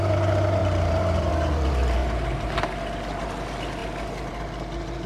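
A small open boat's motor running steadily while under way. About halfway through, its low note drops in pitch and the sound eases off a little.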